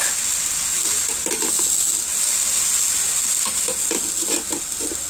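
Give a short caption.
Water spinach frying in a wok, a steady hiss, while a metal dome lid is set on the wok and handled, giving scattered light knocks and clatters.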